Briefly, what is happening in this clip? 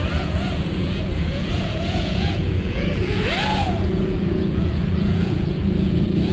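FPV racing quadcopter's T-Motor Pacer 2207 1950KV motors and 5043 propellers whining, the pitch wavering up and down with the throttle over a steady lower hum.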